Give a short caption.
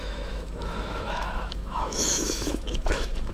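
Close-miked eating sounds: wet chewing, mouth clicks and lip smacks.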